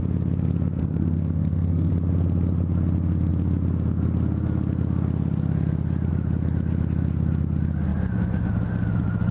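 Harley-Davidson V-Rod Muscle's liquid-cooled Revolution V-twin, fitted with Vance & Hines Competition Series slip-on exhausts, running steadily under way, heard from the rider's helmet. Its note shifts about eight seconds in.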